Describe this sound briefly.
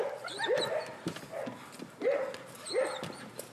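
Young dog biting and tugging on a bite pillow, giving a run of short, high whining yelps in quick succession. Sharp cracks and slaps are heard among them.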